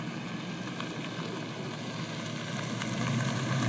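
A 1969 Chevrolet Chevelle's engine runs at low speed as the car rolls closer, a steady low hum that grows louder over the last second or so.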